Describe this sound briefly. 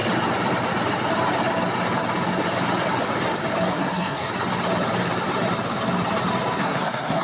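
A John Deere 5075E-based combine harvester running steadily under load while harvesting paddy: diesel engine together with the rattle of the cutter and threshing drum.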